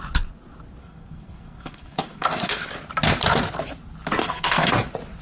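Short knocks, scrapes and clatters of objects being handled and moved about on a concrete garage floor, in a few clusters, the loudest about three seconds in.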